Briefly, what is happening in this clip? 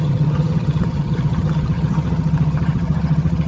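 Small single-cylinder four-stroke engine of a 2001 Honda Biz 100 running steadily under way while riding.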